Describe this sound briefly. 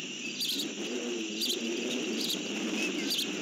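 Outdoor ambience: insects chirping in a steady, even rhythm over a low rushing noise, with scattered high bird calls.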